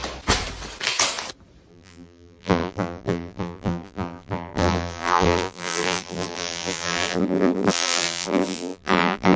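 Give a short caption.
Hands handling household items and setting them down on a stone countertop: clear plastic containers, glass jars and folded towels. A few light taps come first.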